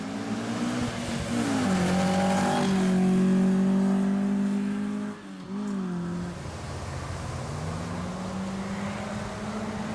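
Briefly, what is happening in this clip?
Renault 8 Gordini rally cars' rear-mounted four-cylinder engines revving hard on gravel stage runs, the pitch climbing and falling again and again through gear changes.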